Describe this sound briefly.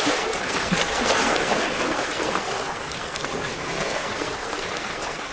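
Small sea waves washing against the waterfront, swelling and ebbing in slow surges.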